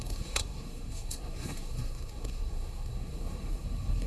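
Low, steady engine and road rumble heard from inside a car's cabin as it drives slowly, with a few light clicks and ticks.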